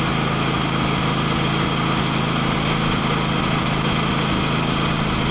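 Riding lawn mower's engine running steadily at an even idle.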